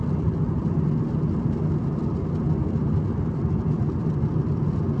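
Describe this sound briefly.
Steady low drone inside the cabin of an Airbus A350-1000 in flight: engine and airflow noise.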